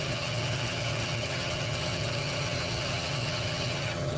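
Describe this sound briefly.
Hot air rework station blowing steadily over the replacement Tristar (U2) chip on an iPhone 5c logic board to reflow it, over a constant low hum.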